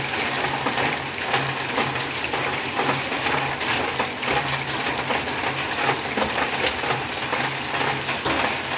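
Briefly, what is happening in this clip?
Cooking oil sizzling and crackling steadily as turon (banana spring rolls) fry in a pan, over a steady low hum.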